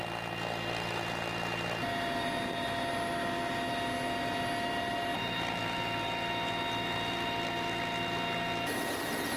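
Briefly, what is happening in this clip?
Helicopter engines and rotor running steadily, heard from inside the cabin with the side door open: a dense, continuous whine and drone.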